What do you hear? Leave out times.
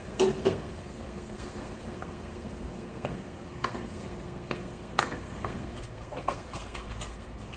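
Kitchen handling noise.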